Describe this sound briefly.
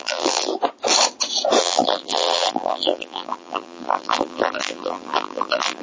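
A person eating noodles close to the microphone: wet chewing and lip smacks all through.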